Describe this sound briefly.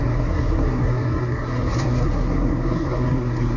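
Turbocharged 850 two-stroke snowmobile engine running at a steady, even speed with no revving, as the sled goes down a steep slope under light throttle.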